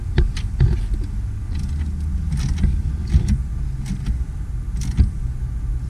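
Hands fitting and tightening the negative terminal clamp on a car battery: a string of short metallic clicks and knocks at uneven intervals over a low steady rumble.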